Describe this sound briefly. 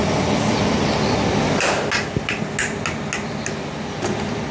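A quick run of six or seven sharp taps, coming closer together, as the plastic cooling fan is fitted onto the rear shaft of a three-phase electric motor, over a steady workshop hum.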